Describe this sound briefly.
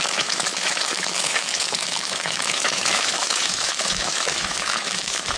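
Eggs frying in hot oil in a wok.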